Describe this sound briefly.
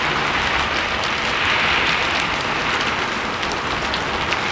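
Steady rain falling on a rooftop, an even soft hiss with individual drops pattering through it.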